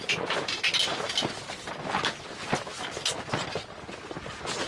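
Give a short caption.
Camper van roll-out awning being pulled out and set up by hand: its fabric rustling and flapping, with irregular clicks and knocks from the awning frame and poles.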